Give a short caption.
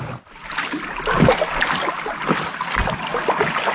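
River water rushing through a shallow riffle, slowly fading.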